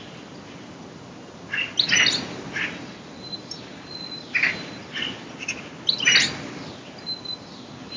Calm Place: Birds Singing at Beytepe Campus Ankara,Turkey
Recorded at morning time in Hacettepe University, Beytepe Campus. Ankara, Turkey. Recorded with Electron i5 condenser mic via using by 2010 Mid Macbook Pro i7, Adobe Premiere Pro CS6.